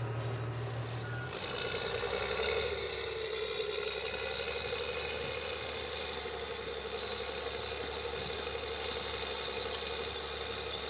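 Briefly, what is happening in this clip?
Caterpillar 623E elevating paddle scraper's diesel engine working under load while the scraper loads dirt, running steadily.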